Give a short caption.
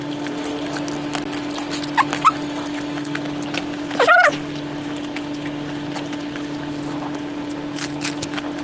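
A few short, high squeaky calls with a wavering pitch, like a small animal's, over a steady low hum.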